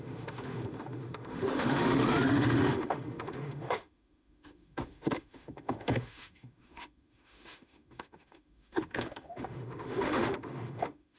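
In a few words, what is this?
sewing machine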